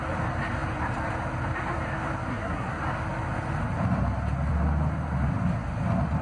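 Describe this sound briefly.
Scania DC09 five-cylinder diesel of a Scania K280UB city bus running under load, heard from inside the passenger cabin as a steady low drone with road noise.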